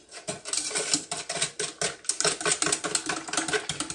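Wire whisk beating a cream, sugar and vanilla mixture in a stainless steel saucepan. The tines tap and clink rapidly against the metal pan, starting about half a second in.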